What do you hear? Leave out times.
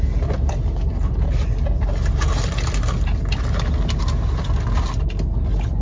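Crinkling and rustling of paper-and-cardboard takeout packaging being handled, with scattered clicks and crackles, over a steady low hum.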